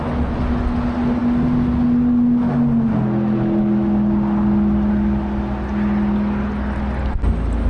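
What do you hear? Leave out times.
Steady highway traffic.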